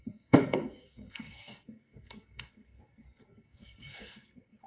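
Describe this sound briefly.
Brannan metal-cased dial gauges handled and set down on a wooden tabletop: four sharp clunks, with a run of quick light clicks and rattles between them.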